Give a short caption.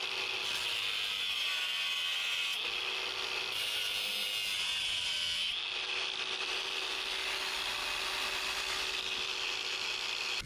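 Angle grinder with a thin cut-off disc cutting through the steel blade of an old sugarcane machete; its whine wavers and dips several times as the disc bites and eases.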